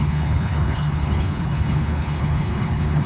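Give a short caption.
Steady rumble of city traffic with scattered faint horn toots.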